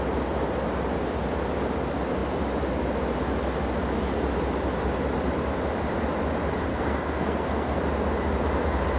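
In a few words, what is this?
freight train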